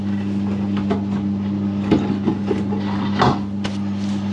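A few sharp knocks and clicks of hands handling a toilet cistern's plastic fittings, over a steady low hum.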